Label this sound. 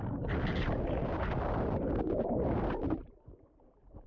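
wind noise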